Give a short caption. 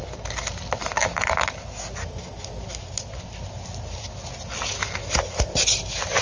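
A small pet rodent digging and burrowing through wood-shaving and paper bedding. It makes irregular rustling and scratching.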